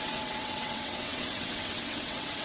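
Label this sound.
car wash dryer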